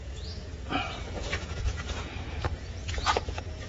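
A faint animal call about a second in, over a low, steady background, with a few faint clicks later.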